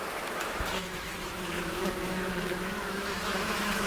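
Honeybees buzzing at a hive entrance as foragers fly in and out. From about a second in, a bee close by gives a steady, even hum.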